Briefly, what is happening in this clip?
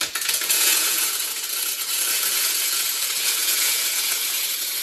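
Skittles pouring from a bag into the clear plastic canister of a bulk candy vending machine.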